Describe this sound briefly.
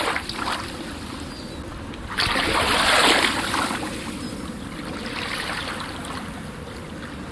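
Rushing, water-like noise without any pitched sound, swelling and fading several times.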